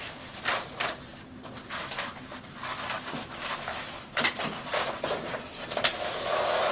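Self-adhesive wall mural and its wax-paper backing being handled: crackling paper rustles and a few sharp clicks as the backing is pulled away and the sheet is pressed on by hand. About six seconds in, a steadier, louder rubbing hiss of paper sets in and builds.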